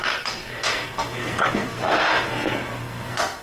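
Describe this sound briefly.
Hand tools working at the bolts of a BMW K-series motorcycle's rear drive: scattered light metallic clicks and a few short scrapes, over a low steady hum.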